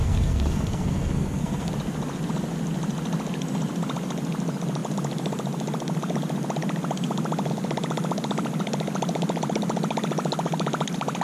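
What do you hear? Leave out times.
A splash of water at the kayak's side.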